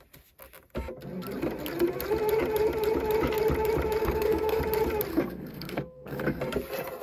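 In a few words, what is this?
sewing machine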